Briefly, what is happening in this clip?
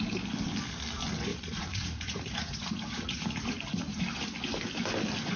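Carbonated cola fizzing and running out of a large freshly opened bottle: a steady rushing, hissing flow of liquid.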